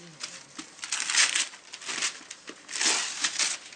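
Christmas wrapping paper being torn and crumpled off a gift by hand, in rustling bursts, the loudest about one and a half seconds in and again around three seconds in. Near the end a cat begins a long meow that rises in pitch.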